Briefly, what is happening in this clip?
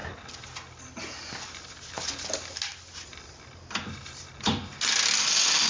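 Cordless impact driver hammering in five bursts.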